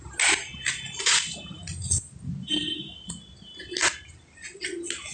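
Cardboard jigsaw puzzle pieces being pressed and tapped into place on paper: several short, sharp taps and clicks at irregular intervals, with light rustling between them.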